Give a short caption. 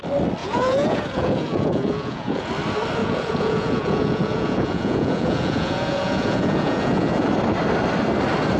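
Sur-Ron electric dirt bike being ridden, its motor whine rising and falling with speed under heavy wind noise on the microphone.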